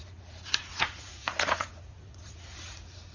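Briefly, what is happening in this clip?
Pages of a paperback coloring book being turned by hand.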